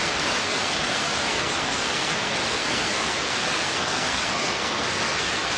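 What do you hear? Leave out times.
Steady, even hiss from a blank, unrecorded stretch of an old home-movie tape transfer, with nothing else heard.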